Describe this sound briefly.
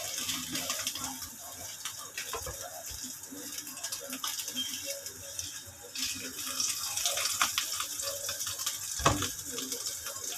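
Sardine-and-egg omelette sizzling steadily in hot oil in a nonstick frying pan, with occasional scrapes and taps of a silicone spatula as it is turned.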